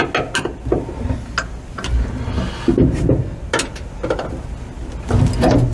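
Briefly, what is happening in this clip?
Irregular sharp clicks and knocks as a screwdriver works against a 1949 Chevy truck's parking brake lever and its floor retainer plate.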